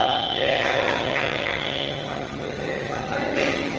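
Men's voices shouting and calling out in a large echoing hall, with a few sharp impacts of blows landing, about four in all.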